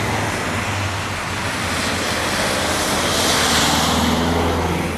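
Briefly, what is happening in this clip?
Street traffic on wet, slushy asphalt: cars and trolleybuses passing with a steady hiss of tyres on the wet road.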